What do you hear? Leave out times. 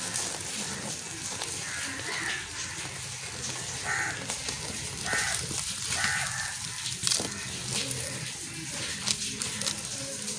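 Open wood fire crackling with scattered sharp pops under a whole duck being singed, while crows caw several times in the background.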